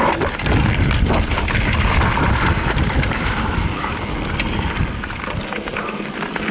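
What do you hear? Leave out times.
Mountain bike riding fast down a gravel and dirt trail: wind buffeting the microphone over steady tyre noise on loose stones, with many small clicks and rattles from the bike.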